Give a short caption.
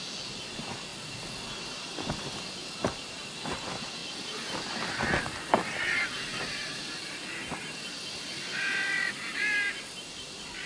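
Steady chorus of insects with a constant high whine.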